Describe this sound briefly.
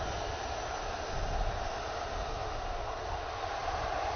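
KC-135R Stratotanker's four CFM56 turbofans at high thrust during a takeoff roll.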